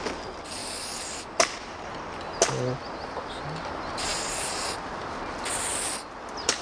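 Aerosol spray-paint can hissing in three short bursts as paint is sprayed onto a tree trunk, with a few sharp clicks in between.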